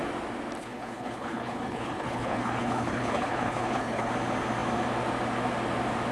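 Steady hum of an electric train standing at a station platform, with a low drone underneath.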